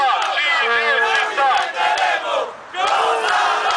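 A crowd of protesters shouting together, many voices at once in two loud stretches with a short break a little before the third second, with some hand clapping among them.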